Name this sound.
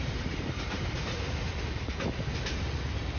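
freight train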